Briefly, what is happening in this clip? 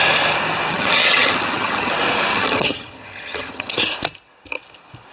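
Old gasoline sloshing in a plastic tub as the tub is handled, with soft rustling.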